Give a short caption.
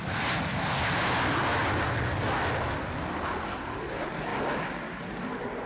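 Panavia Tornado GR4's twin RB199 afterburning turbofans at takeoff with reheat lit.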